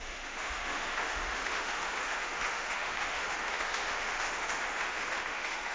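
Concert audience applauding: a dense, steady clapping that starts at once and begins to die down near the end.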